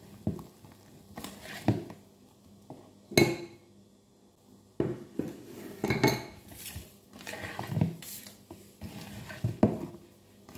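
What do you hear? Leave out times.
Wire hand whisk beating flour into thick sponge-cake batter in a plastic bowl. Its wires scrape and clack against the bowl in irregular strokes, with a couple of sharper knocks.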